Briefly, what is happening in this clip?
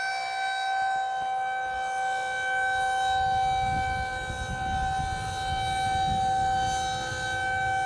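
Tornado warning siren sounding a continuous wail, held at one steady pitch, its loudness swelling and fading slightly.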